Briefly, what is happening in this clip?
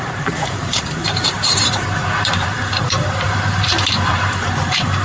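Disassembled Swiss Arms P1911 air pistol parts handled by hand: scattered metal clicks and taps.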